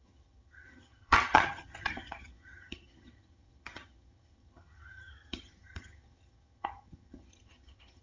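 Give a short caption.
Scattered clicks and knocks of hard plastic parts being handled.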